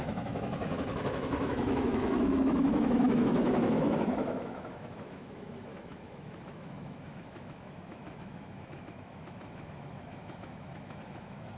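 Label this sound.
steam train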